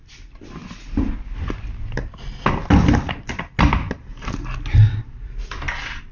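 Handling noise as the large K9 model is turned around and the phone is moved close to its wiring: irregular knocks, bumps and rubbing, with several sharper knocks in the middle.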